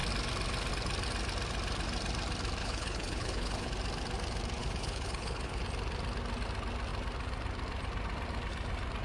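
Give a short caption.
1959 Nuffield Universal 3's 2.6-litre three-cylinder diesel engine running steadily under load as the tractor pulls a two-furrow trailed plough through the soil, with a constant low rumble and hum.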